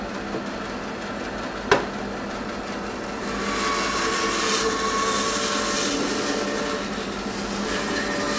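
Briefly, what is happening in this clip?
Bandsaw running steadily with its motor hum.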